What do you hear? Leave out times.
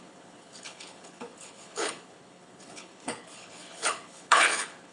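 Kitchen knife tapping on a plastic cutting board as a raw chicken breast is sliced into bite-size pieces.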